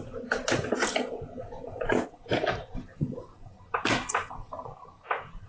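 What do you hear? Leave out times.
Plastic clicks, snaps and rubbing from an Alienware M17x R1 laptop's hinge cover and top trim panel being fitted and pressed into place by hand.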